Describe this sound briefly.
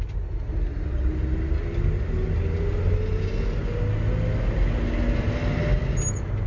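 1967 Chevrolet pickup truck running down the road with a steady low engine and road rumble.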